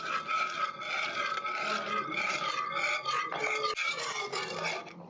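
Wire balloon whisk beating an egg mixture in a ceramic-lined saucepan, its wires scraping and clattering against the pot in quick, repeated strokes. The pot rings faintly under the strokes, and the whisking eases off near the end.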